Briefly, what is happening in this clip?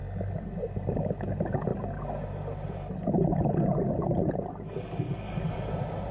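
Scuba diver breathing through a regulator underwater.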